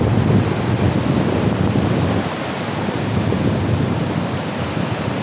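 Ocean surf washing up the shore, with wind buffeting the microphone: a steady, deep rushing noise.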